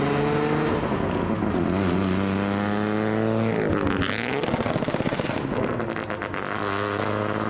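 Mazda RX-7 accelerating hard past, its engine pitch climbing, dropping at a gear change about half a second in, climbing again, then falling as the car passes about halfway through and pulls away.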